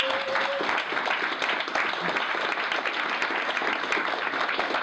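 Audience applauding steadily in a small hall, a dense clatter of many hands clapping.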